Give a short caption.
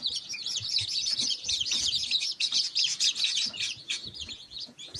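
A brood of newly hatched chicks peeping together: many short, high cheeps overlapping almost without pause.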